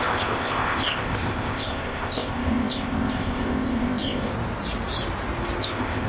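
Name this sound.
wind chimes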